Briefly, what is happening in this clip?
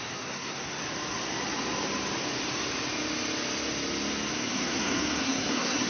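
Road traffic: cars and a motorcycle passing with engines running, over a steady hiss.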